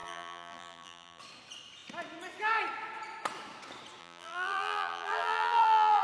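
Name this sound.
shoe squeak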